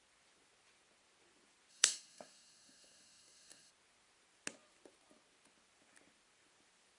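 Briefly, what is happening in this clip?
Sharp metallic clicks from pliers working a small steel pin into a plastic doll's hip axle.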